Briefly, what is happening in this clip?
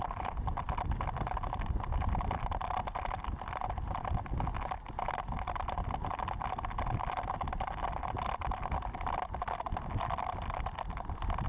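Wind and road noise on a camera riding on a fast-moving road bike: a steady rushing noise with many small clicks and rattles from the bike going over the tarmac.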